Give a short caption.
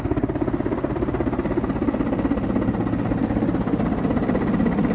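Mil Mi-8 twin-turboshaft helicopter approaching to land: the main rotor's beat and a steady turbine whine, growing louder as it comes overhead.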